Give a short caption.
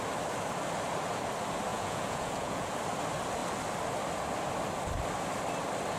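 River water running steadily over shallows, an even rushing noise.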